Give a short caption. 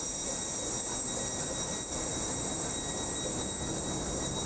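Loud, steady din of a bulk carrier's engine room: running machinery making a dense, unbroken noise with several steady high whines on top.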